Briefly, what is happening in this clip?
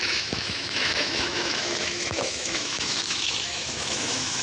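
Stream of water spraying and splashing onto leaves and soil as plants are watered: a steady hiss.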